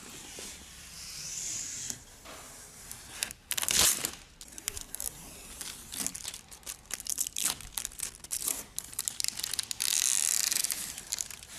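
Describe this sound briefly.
Protective plastic film being peeled off a 55-inch flat-screen TV's screen: crackling, hissing tearing in several long pulls, with sharp crinkles between them.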